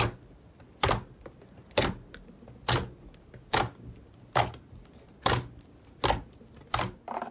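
Fingertips poking into a mound of white fluffy slime, each press giving a sharp pop, about once a second, nine times. Near the end come a few quicker, smaller pops.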